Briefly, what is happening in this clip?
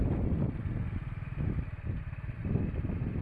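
Motorcycle engine running with a low, even rumble.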